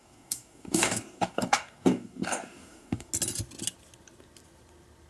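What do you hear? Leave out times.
Small metallic clicks and clinks from steel tweezers prying the wafers and springs out of a scooter ignition's wafer-lock plug.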